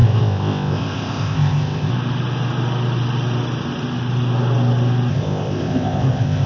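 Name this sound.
lawn mower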